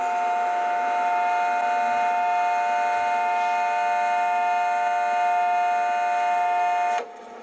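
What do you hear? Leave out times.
A long, loud horn blast of several notes sounding together as one steady chord.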